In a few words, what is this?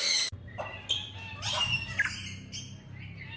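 parrot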